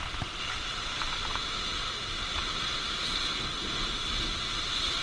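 Sea surf washing against shore rocks: a steady rushing hiss.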